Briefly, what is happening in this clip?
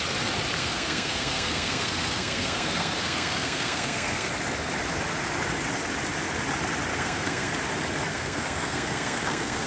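Rain-swollen creek rushing over rapids.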